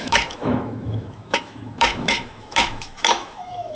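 About six sharp knocks in irregular succession, each with a short metallic ring, as the wooden handle and split-dowel wedge are tapped down onto the tang of a sloyd knife blade clamped upright, the steel blade ringing at each blow.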